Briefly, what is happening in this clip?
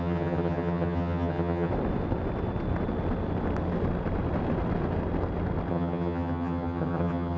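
BMW K75's three-cylinder engine pulling steadily at road speed, with wind rushing over the microphone.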